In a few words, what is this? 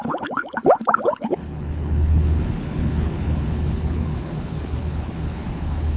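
ambient noise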